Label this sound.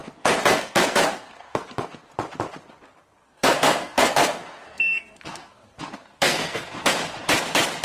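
pistol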